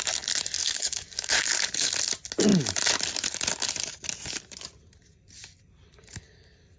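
Wrapper of a 2022 Topps baseball card pack being torn open and crinkled in the hands, a dense rustling that stops about four seconds in and leaves only a few light clicks.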